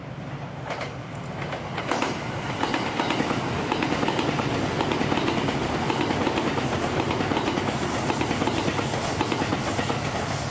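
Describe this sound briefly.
A 285-series Sunrise Izumo electric sleeper train approaches with a growing low rumble.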